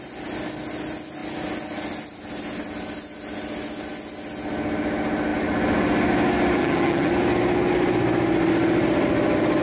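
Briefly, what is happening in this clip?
Air-fed paint spray gun hissing steadily as it lays a light mist coat of paint on a van roof, with a steady motor hum underneath.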